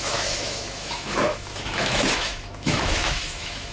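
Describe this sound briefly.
Large cardboard parcel being handled and shifted, its cardboard rustling and scraping in several irregular bursts.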